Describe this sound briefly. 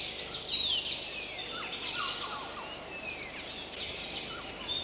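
Jungle birds calling: many short chirps and sliding whistles, overlapping one another.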